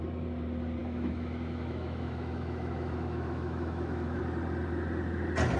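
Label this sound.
skid steer sweeper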